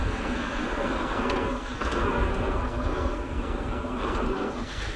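Mountain bike riding fast down a dirt jump trail: tyres rolling over dirt and wind buffeting the microphone, with a few small clicks and knocks from the bike.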